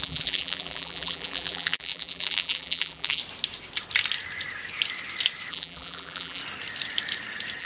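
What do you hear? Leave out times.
Water running from an outdoor tap and splashing onto a turmeric leaf as hands rinse and rub it.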